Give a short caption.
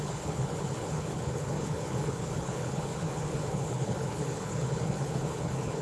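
Air blower running steadily, forcing air through a hose into a waste oil burner while wood burns inside to preheat it. A constant low hum with hiss over it.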